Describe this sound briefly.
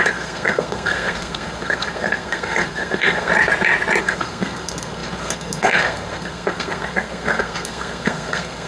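Large tailor's shears cutting through layered cotton fabric and paper buckram.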